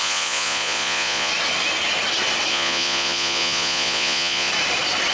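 Line-following robot's suction fan running at full speed: a steady high-pitched whine over a loud hiss.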